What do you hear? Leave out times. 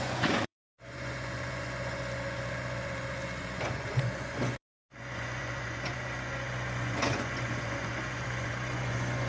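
Kobelco SK03 crawler excavator's diesel engine running steadily while the machine digs.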